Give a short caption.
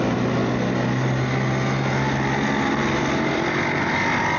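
Small motorcycle engines of several tricycles (motorcycles with sidecars) running as they pass, their pitch rising and falling, with voices mixed in.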